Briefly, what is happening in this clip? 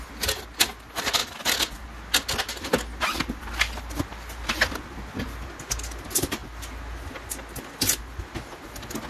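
Blue transit tape being peeled off a new plastic inkjet printer, with irregular clicks and rattles as its plastic paper tray and scanner lid are handled and opened.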